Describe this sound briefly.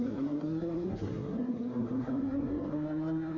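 Nissan Skyline R34 GT-R's twin-turbo RB26 straight-six, through an HKS exhaust, pulling hard through the gears: the engine note climbs and dips at each upshift.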